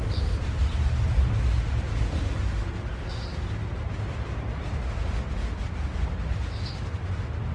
Basbellain, Luxemburg - Basbellain, evening atmosphere in the fields
Abendstimmung an einem milden Sommerabend. Vogelstimmen, entfernte Geräusche von Kühen und Schafen, Windbewegungen in den Büschen.
In der Ferne die Glocke der Kirche. Es ist 21:30 Uhr
Atmosphere during a mild summer evening. Bird voices, distant cow and sheep sounds, wind movements in the nearby bushes. In the distance the church bell. It is 9.30 p.m. A motorbike
is passing by.
Luxembourg, 4 August 2012